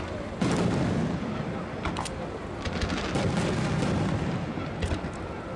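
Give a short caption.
Aerial firework shells bursting: a run of booms with a rumbling echo.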